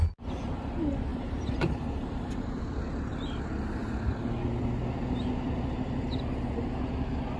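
Footsteps on gravel for about a second, then, after a sudden break, a steady low engine rumble with a faint hum.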